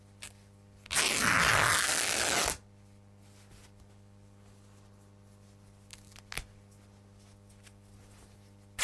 Tearing Corduroy Shirt
My favourite purple cord shirt wore out so I wanted to give it a proper send off! Long and short rips, various sounds until it became unrecognisable
short, clothes, ripping, cloth, fabric